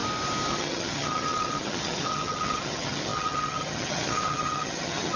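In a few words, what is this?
forklift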